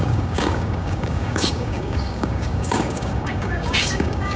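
Two sharp knocks about two seconds apart over a steady low hum, with a softer brushing noise between them.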